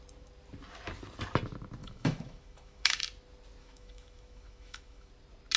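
Four sharp clinks of small hard bits dropped onto a ceramic plate, the last two brightest, among rustling and chewing noise from eating by hand.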